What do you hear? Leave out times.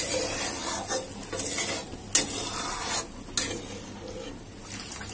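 Hot water poured into a kadai of frying potato curry, sizzling.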